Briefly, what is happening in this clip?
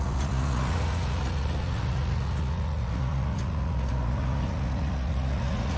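Riding lawn mower's small engine running steadily under way, a constant low drone.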